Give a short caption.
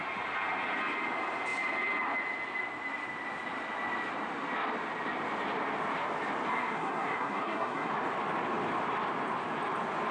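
Spirit Airlines Airbus A320-family jet climbing out just after takeoff, its engines at climb power making a loud steady roar.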